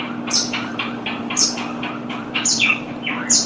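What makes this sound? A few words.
bird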